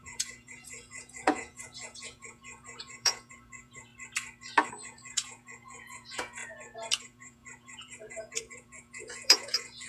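Close-miked chewing of crispy fried shrimp fritter: a quick run of small crunching clicks and mouth sounds, with a louder crunch now and then, over a faint steady hum.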